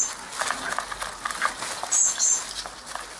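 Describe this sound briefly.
Budgerigar chicks chirping.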